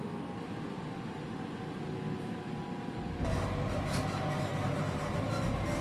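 A moving train's running noise. About three seconds in it turns louder and deeper, with a few clicks, as the train runs alongside a station platform.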